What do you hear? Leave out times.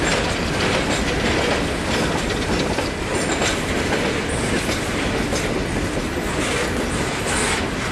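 Norfolk Southern coal gondola cars of a freight train rolling past: a steady rumble of steel wheels on rail, with a running clickety-clack as the wheels cross rail joints.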